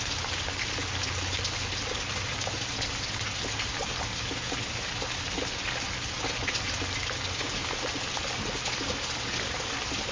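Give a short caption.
Steady rain: an even hiss with many small scattered drop ticks.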